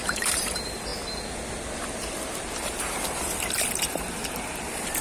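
Steady low rush of shallow river water flowing over a stony bed, with a few faint brief splashes at the water's edge.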